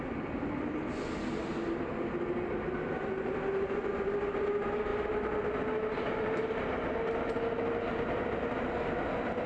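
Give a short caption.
Vagonmash 81-series metro train accelerating away from a station, heard from inside the passenger car.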